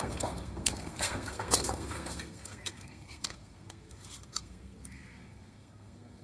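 A sharp snip as scissors cut through an eggplant's stem, followed by about two seconds of leaf rustling and light clicks as the cut fruit is handled, then a few faint ticks.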